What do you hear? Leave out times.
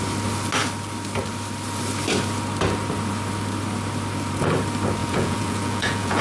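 Sliced onions sizzling in hot ghee in a frying pan, stirred with a metal spoon that clicks and scrapes against the pan many times.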